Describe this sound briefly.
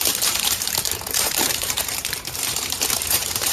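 Clear plastic packaging crinkling as it is handled and pulled open to take out metal drinking straws.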